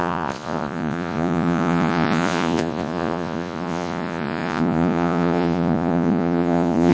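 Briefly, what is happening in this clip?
Sports cars accelerating hard away one after another, their engines revving with pitch climbing through the gears, the sound breaking off abruptly at several edits.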